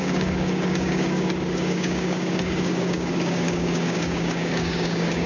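Small aircraft's engine and propeller droning steadily in flight, heard from inside the cabin, with a low, even pulsing under the hum.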